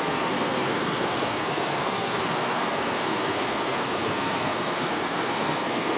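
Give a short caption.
Steady rushing water of a waterfall, an even, unbroken wash of noise.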